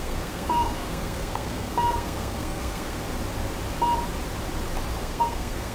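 Touch-screen key beeps from an aftermarket Chevrolet Malibu DVD navigation head unit as its menu icons are tapped with a stylus: four short, faint beeps one to two seconds apart, over a low hum.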